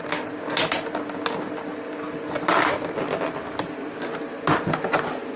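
Plastic laptop display bezel being pressed onto the lid and snapping into its clips: a string of sharp plastic clicks and snaps a second or so apart, the loudest about two and a half seconds in, over a faint steady hum.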